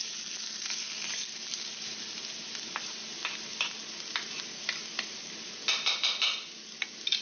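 Garlic sizzling in hot olive oil in a frying pan, with scattered crackles and pops. A wooden spoon stirs and scrapes in the pan, in a quick run of strokes about five and a half seconds in.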